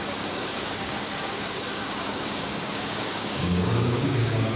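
Steady wash of indoor pool noise during a backstroke race: water splashing from the swimmers mixed with crowd noise. A low steady hum joins about three and a half seconds in and the sound grows a little louder.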